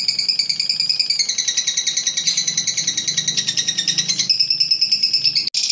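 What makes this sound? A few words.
lovebird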